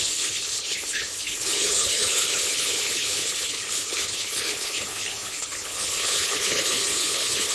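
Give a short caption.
Chopped onions and bay leaf dropped into hot oil in a pressure cooker: a sudden loud sizzle that goes on as steady frying.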